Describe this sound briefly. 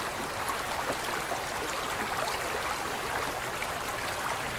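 Aquarium water trickling and bubbling steadily, with fine crackles throughout.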